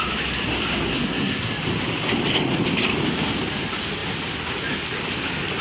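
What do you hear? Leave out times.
Steady, fairly loud mix of heavy diesel vehicle and machinery noise with road traffic, with no single event standing out.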